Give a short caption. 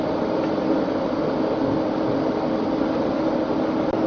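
Electric arc welding on steel tube: the welding arc running continuously as an even, steady hiss, over a constant low hum.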